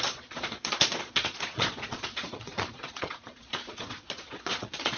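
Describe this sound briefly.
Rain falling on a greenhouse's corrugated plastic roof and walls: a dense, irregular run of fast drop ticks.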